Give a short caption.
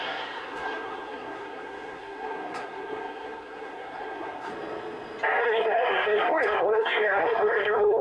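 Lionel TMCC locomotive sound system playing crew-talk: a steady radio hiss.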